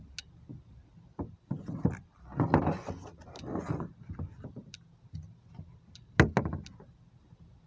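Hard plastic car interior trim pieces being handled and shifted on a plastic wheelie-bin lid: irregular scrapes and knocks, with one sharp knock about six seconds in, then only faint rustling.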